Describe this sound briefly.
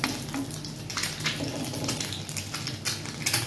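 Boiled eggs crackling and sizzling in hot oil in a metal kadhai, while a steel ladle scrapes and knocks against the pan as the eggs are scooped out.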